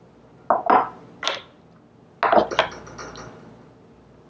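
Light knocks and clinks of miniature kitchenware, a small ceramic bowl and a tiny wooden chopping board, being handled and set down on a wooden table: three single knocks, then a quick cluster of clicks about halfway through.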